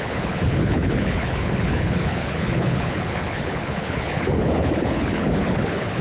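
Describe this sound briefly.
Heavy rain falling steadily.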